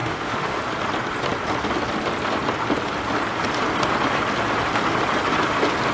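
Steady rain falling: an even hiss with a few distinct drops ticking through it.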